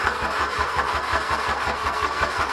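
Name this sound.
diesel engine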